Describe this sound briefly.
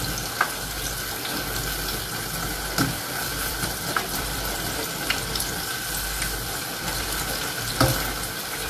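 Battered sweet potato fritters deep-frying in hot oil: a faint, steady sizzle with occasional small pops.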